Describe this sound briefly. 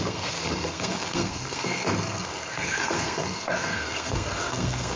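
Chopped spinach being stirred in an aluminium pan with a wooden spoon: a soft steady cooking noise with an occasional knock of the spoon on the pan.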